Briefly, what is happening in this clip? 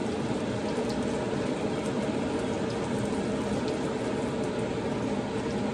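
Battered whiting fillets frying in hot oil in a skillet: a steady, even sizzle that holds without a break.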